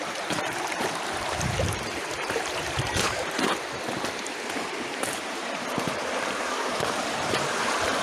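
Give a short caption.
Shallow mountain creek running over stones and gravel, a steady rush of water, with a few sharp clicks on top.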